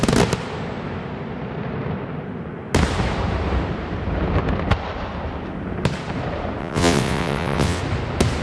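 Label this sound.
fireworks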